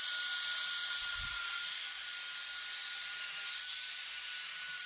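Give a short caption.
Die grinder with a small abrasive bit grinding rust off cast iron inside the holes of a swage block: a steady high-pitched whine over a loud hiss, dipping slightly now and then as the bit bites.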